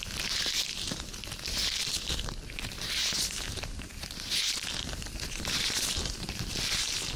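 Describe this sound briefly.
Rubber gloves rubbing and brushing against a binaural microphone's ears, a close, hissy rustling and crinkling.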